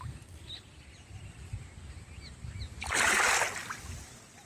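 A hooked rohu thrashes and splashes once at the water's surface, about three seconds in, in a short burst of under a second. Faint bird chirps sound in the background.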